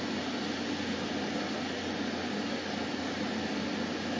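Steady low hum of background room noise, with no other sound standing out.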